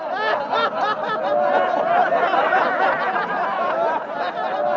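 A crowd of many men shouting and cheering together, starting suddenly and continuing without let-up.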